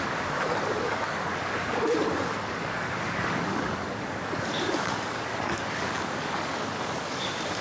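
Feral pigeons cooing a few times, low and soft, over a steady hiss of outdoor ambience.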